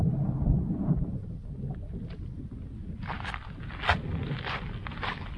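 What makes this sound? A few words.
footsteps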